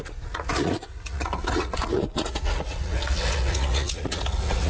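Stair carpet being cut with a utility knife: a run of short scrapes over a steady low rumble.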